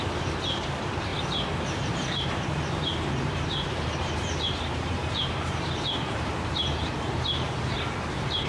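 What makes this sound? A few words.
bird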